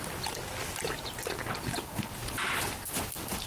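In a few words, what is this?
horse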